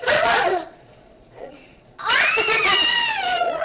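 Children shrieking at the top of their voices: a short loud shriek at the start, then a long high-pitched one from about halfway that slowly falls in pitch.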